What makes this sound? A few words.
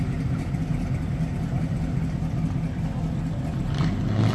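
car engine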